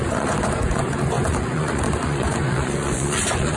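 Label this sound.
tire plug tool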